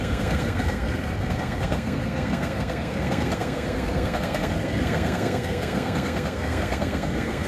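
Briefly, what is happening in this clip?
Freight train cars (covered hoppers, gondolas and tank cars) rolling steadily past, their steel wheels running on the rails with a continuous, even noise.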